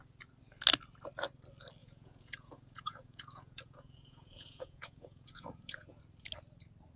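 Close-up chewing of crunchy food: irregular sharp crunches and wet mouth clicks, the loudest about half a second in.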